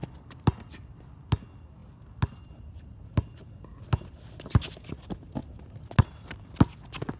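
Basketball being dribbled on a hard outdoor court: single sharp bounces at an uneven pace of about one a second, with a quick double bounce near the start.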